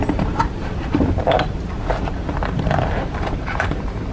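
Gloved hands handling a croc-embossed leather Filofax planner and its bare metal ring-mechanism plate: scattered soft rustles and light clicks.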